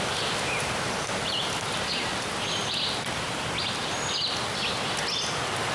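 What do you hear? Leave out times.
Forest ambience.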